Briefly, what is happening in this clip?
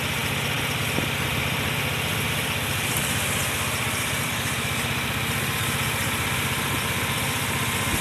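Small boat's engine running steadily at an even speed, heard from on board.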